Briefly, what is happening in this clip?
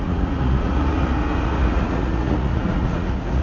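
Yamaha YZF-R6 600cc inline-four engine running at high revs while riding.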